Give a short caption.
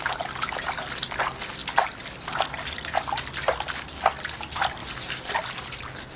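Halved napa cabbage being swished and dunked by gloved hands in a steel bowl of brine, the salt-water dip before salting for kimchi: many small splashes and drips.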